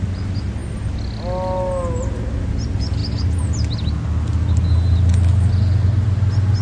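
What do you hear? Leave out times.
Outdoor rural sounds.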